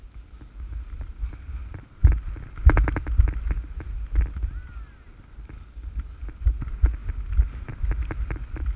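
Skis running over groomed snow on a downhill run, heard through a GoPro camera's housing: low wind rumble with a string of irregular clattering knocks, the sharpest about two seconds in.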